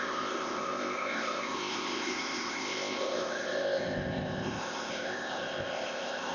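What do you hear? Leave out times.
Leaf blower running steadily with a constant whine, blowing air through a diesel heater's exhaust heat exchanger.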